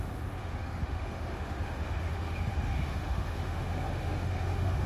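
Diesel engine of a tractor-trailer truck running with a steady low hum as the rig moves slowly.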